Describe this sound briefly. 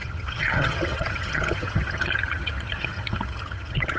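Sea water sloshing and splashing around a waterproof action camera held at the surface among waves, over a steady low rumble.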